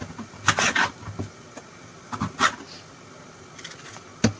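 Knife cutting a red bell pepper on a cutting board: a few separate short cuts with pauses between them, the loudest about a second in and a last sharp one near the end.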